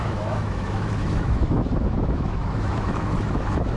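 Mercury outboard motor running steadily at trolling speed, with wind buffeting the microphone and water washing in the wake.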